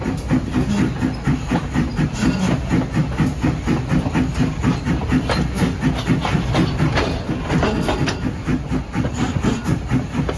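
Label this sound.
steam train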